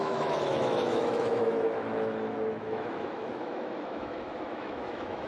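NASCAR Cup stock car's V8 engine at racing speed, its note falling steadily in pitch over about three seconds as it goes by, then fading into steady track noise.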